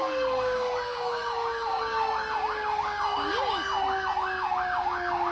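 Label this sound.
siren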